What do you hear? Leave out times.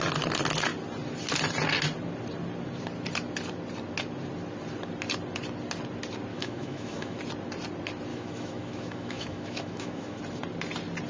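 A deck of oracle cards being shuffled by hand.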